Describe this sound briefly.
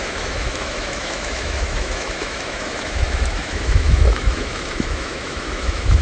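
Thunderstorm rain falling steadily.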